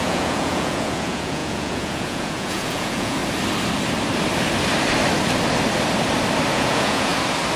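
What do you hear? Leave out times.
Ocean surf breaking and washing up a sandy beach.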